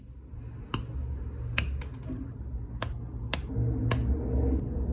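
Hard plastic model-kit parts and sprue clicking as they are handled: five sharp clicks at uneven gaps, the last the loudest, over faint rustling.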